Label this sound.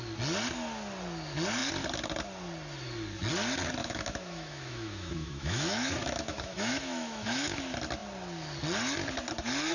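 car engine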